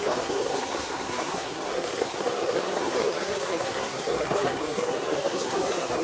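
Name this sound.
ocean waves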